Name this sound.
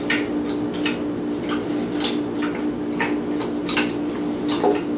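cat drinking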